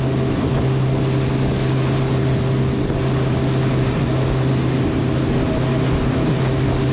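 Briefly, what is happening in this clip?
Small motorboat running at speed, its engine a steady drone under the rush and splash of spray thrown up from the hull.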